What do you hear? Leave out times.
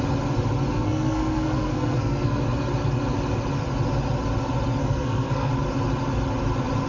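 Steady airflow noise inside a glider's cockpit in flight.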